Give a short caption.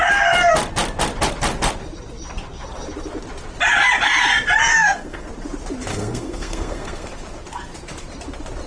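Domestic pigeons cooing softly throughout.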